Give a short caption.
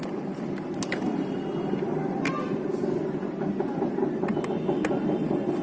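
Scattered light clicks and taps of hands closing the plastic casing of an aquarium air pump and fitting its nut, over a steady low hum that grows a little louder.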